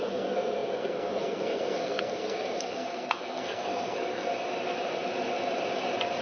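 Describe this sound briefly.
Cut snake pieces cooking in water in an iron wok: a steady sizzling hiss as a ladle stirs them, with a few light clicks of the ladle against the wok.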